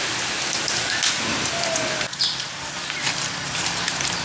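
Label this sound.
birds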